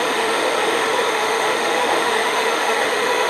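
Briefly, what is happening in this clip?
Optimus 111 paraffin pressure stove's roarer burner running steadily at full pressure under a kettle, a constant, even rushing noise.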